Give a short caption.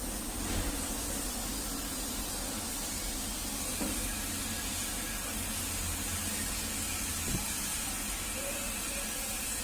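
Xiaomi continuous-mist trigger spray bottle spraying a fine mist: a steady hiss, strongest in the high treble, swelling and dipping slightly as the trigger is worked.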